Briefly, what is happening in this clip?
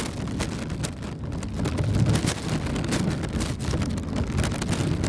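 Wind buffeting the microphone: a continuous low rumble that surges and dips, with crackle throughout.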